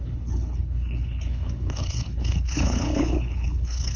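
Cat purring steadily while being combed, with the comb rasping through its fur. About three seconds in, the cat gives a short low meow.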